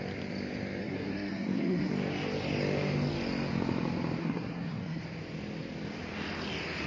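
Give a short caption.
Road traffic with motor vehicles passing one after another, their engine pitch rising and falling as each goes by.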